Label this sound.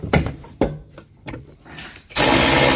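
power ratchet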